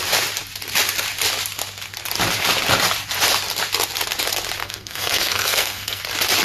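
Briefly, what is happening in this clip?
Crinkling plastic packaging.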